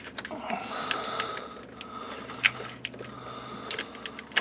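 Scattered sharp clicks and light scraping from a flat-bladed screwdriver prying open plastic wiring-harness retainers, with a faint steady hum behind.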